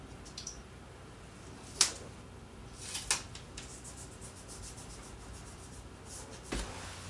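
Black tape and a paper photo print being handled and taped to a wall: a few sharp clicks and taps, the loudest about a third of the way in, and a short rasp of tape pulled or torn near the end.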